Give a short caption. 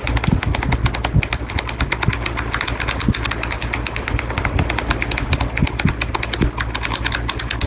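Paper pages of a flipbook being thumbed through, each page snapping off the thumb in a fast, dense run of light clicks.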